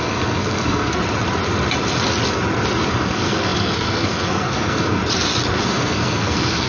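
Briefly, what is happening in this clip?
Beef sizzling as it sears in a hot stainless steel pan: a steady hiss with a few light clicks of metal tongs on the pan as the meat is turned.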